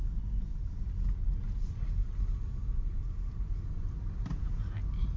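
Steady low rumble of a car driving along a road, heard from inside the cabin: engine and road noise.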